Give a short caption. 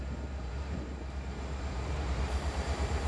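Union Pacific diesel-electric freight locomotives passing close by at speed.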